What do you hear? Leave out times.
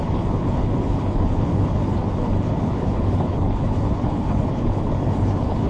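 Datsun 810 Maxima's engine and tyres droning steadily, heard inside the cabin as the car rolls slowly over wet pavement.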